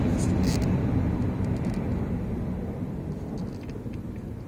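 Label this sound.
passing vehicle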